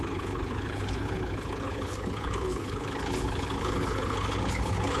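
Tractor diesel engine running steadily under a low hum, growing slightly louder toward the end.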